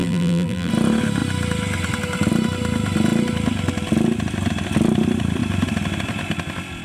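Motorcycle engine running and being revved, its pitch rising and falling several times, then fading away near the end.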